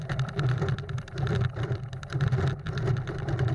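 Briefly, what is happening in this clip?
A golf car's engine running under load as it pushes snow with a front-mounted plow blade.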